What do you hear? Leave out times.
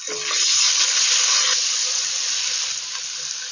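Sliced onions sizzling in hot oil in a nonstick wok, with a silicone spatula scraping and tapping as they are stirred.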